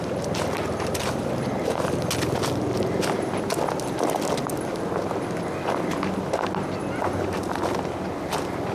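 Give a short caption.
Footsteps crunching on a leaf- and gravel-strewn dirt trail, an irregular series of light scuffs and clicks over a steady rushing background noise.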